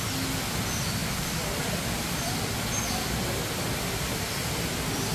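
Steady crowd ambience: a constant wash of background noise with indistinct, faraway voices and no clear single event.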